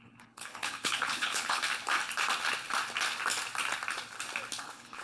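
Audience clapping, starting about half a second in and fading toward the end.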